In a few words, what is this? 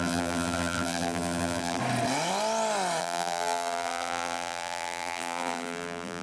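car engine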